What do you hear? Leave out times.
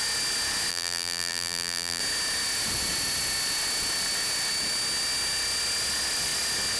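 E-Sky Honey Bee King 3 RC helicopter's electric motor and rotors, heard at very close range from a camera mounted on the helicopter: a loud, steady high-pitched whine over a rushing noise. The pitch steps slightly up and down a few times.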